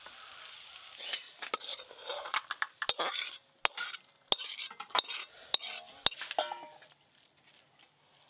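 Stir-fried water spinach sizzling in a hot aluminium karai, then a metal spatula scraping the pan and knocking against it and a steel plate as the greens are served out, about half a dozen sharp metallic clinks.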